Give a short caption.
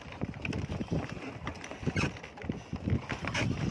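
Strong wind buffeting the microphone and rough waves against a small fishing boat, with irregular knocks and thumps.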